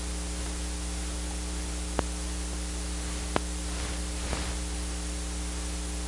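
Steady electrical hum under a film-like hiss, with two sharp clicks about two and three and a half seconds in: the noise floor of a silent archival film transfer, with no soundtrack of its own.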